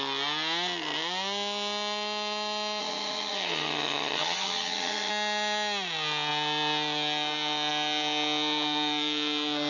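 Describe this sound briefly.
MVVS model aircraft engine in a radio-controlled Messerschmitt Bf 109 running at high revs.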